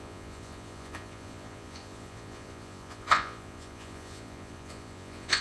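A few sharp metallic clicks from a piston and connecting rod assembly being handled: one loud click a little past halfway and another near the end, with faint ticks between.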